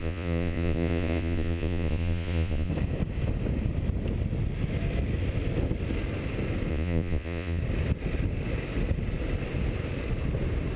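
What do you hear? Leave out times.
Honda SH300i scooter's single-cylinder engine running on the move, mixed with heavy wind and road noise.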